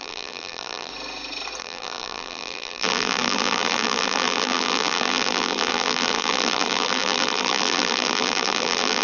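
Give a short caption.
Machine spindle running with a hole saw.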